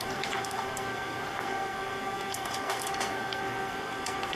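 Scattered small clicks and taps from handling a 3rd-generation iPod and small tools while taking it apart to change its battery, over a faint steady hum.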